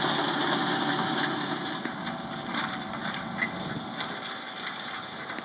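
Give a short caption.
Fendt 720 tractor's diesel engine running steadily under load, pulling a Kverneland five-furrow reversible plough through the soil, with scattered knocks throughout.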